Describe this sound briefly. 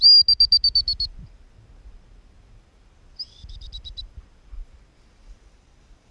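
Three high, trilling whistles.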